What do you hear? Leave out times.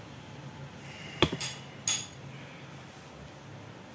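Knocks and clicks from handling an opened laptop on a work surface.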